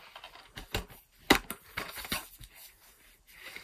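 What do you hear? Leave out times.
A plastic DVD case being handled and opened: irregular rustling and scraping with several sharp plastic clicks.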